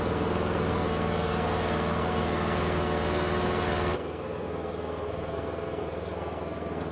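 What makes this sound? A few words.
engine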